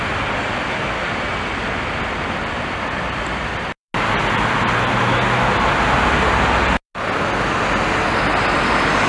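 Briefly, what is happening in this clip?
Outdoor street ambience dominated by steady road-traffic noise, in several short takes separated by abrupt cuts to silence.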